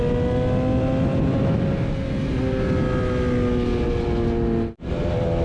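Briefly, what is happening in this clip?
BMW S1000RR inline-four engine running under way, its pitch rising and falling gently as the throttle is rolled on and off through the bends, with wind rush on the microphone.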